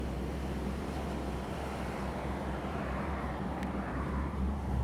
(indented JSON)
{
  "title": "多良村, Taimali Township - the waves and Traffic Sound",
  "date": "2014-09-05 17:28:00",
  "description": "Sound of the waves, Traffic sound\nZoom H2n MS +XY",
  "latitude": "22.48",
  "longitude": "120.95",
  "altitude": "28",
  "timezone": "Asia/Taipei"
}